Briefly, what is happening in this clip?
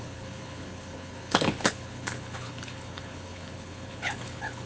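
A kitten and an adult cat wrestling.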